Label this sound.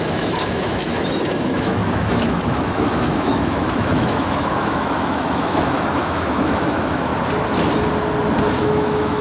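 streetcar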